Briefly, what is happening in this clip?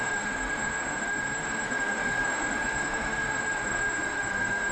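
Multiplex FunCub model plane's electric motor and propeller in cruise flight, a steady high whine over a constant rush of air, picked up by a camera mounted on the plane.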